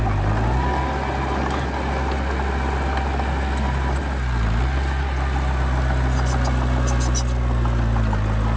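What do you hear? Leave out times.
Heavy diesel engine of an earthmoving machine running steadily.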